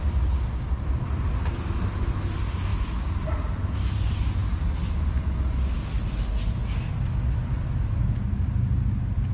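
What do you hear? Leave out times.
Wind rumbling on the microphone over outdoor waterfront ambience.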